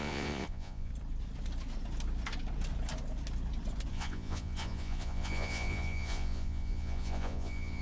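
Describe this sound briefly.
UAZ off-road vehicle driving slowly over a rough, overgrown track: a steady low engine drone with frequent knocks and rattles.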